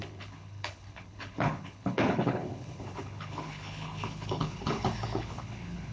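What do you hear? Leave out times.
Handling noises of kitchen things on a table.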